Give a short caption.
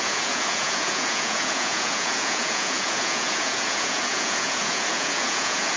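Waterfall cascading down a rock face into a pool: a steady rush of falling water.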